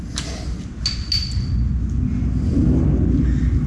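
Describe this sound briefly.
A steel breaker bar and socket clinking as they are fitted onto a truck engine's cylinder head bolts.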